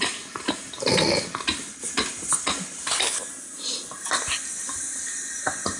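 Two small dogs play-fighting: a run of small clicks and rustles from their mouths and paws working at each other on a fabric couch cover, with one louder noisy burst about half a second in.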